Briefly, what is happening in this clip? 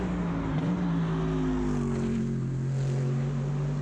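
GT3 race car engines running on the circuit, the note stepping down and back up again and again through gear changes as several cars go through in turn.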